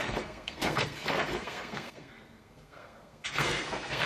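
Clear plastic suitcase protector crinkling and rustling as it is pulled and fitted down over a hard-shell suitcase, in scratchy bursts with a short lull in the middle and the loudest handling near the end.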